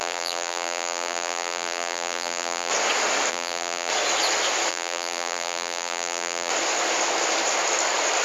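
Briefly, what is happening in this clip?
Outdoor ambience: a constant high insect drone over a steady hiss, with short bird chirps scattered throughout.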